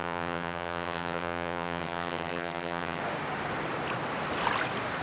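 Calm sea water lapping and washing close to the microphone, a steady even hiss with no big waves breaking.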